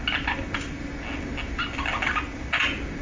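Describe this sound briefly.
Budgerigar chattering into a bell toy: a quick, varied run of short chirps and warbling notes, with a few sharp clicks mixed in.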